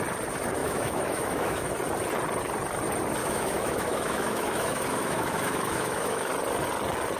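Large helicopter hovering just above a helipad: steady rotor and engine noise with a constant high turbine whine.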